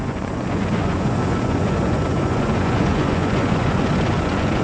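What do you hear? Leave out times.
Cordless electric drill spinning a small model generator whose bearings have no oil on them yet.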